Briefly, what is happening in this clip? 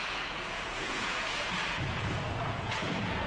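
Ice hockey game sounds echoing in an indoor rink: voices and calls from the stands and bench.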